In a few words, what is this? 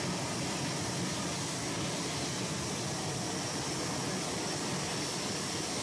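jet engine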